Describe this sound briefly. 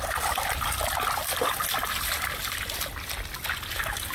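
Cane Corso dogs wading in shallow lake water, their legs and paws stirring it into irregular small splashes, sloshing and trickles, over a low steady rumble.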